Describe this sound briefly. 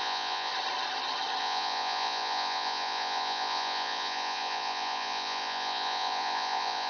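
Bench metal lathe running, with a steady whir from its spindle and gears as the tool takes a finishing cut on the turning metal workpiece.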